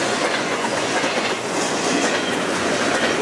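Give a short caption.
Double-stack container well cars of a freight train rolling past close by: a steady rumble with repeated clicking of the wheels over the rail joints.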